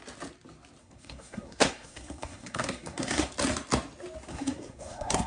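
Cardboard shipping box being opened by hand: packing tape tearing and cardboard flaps pulled back, with crinkling rustle. A sharp snap comes about two seconds in, a burst of rustling follows, and there are further clicks and knocks near the end.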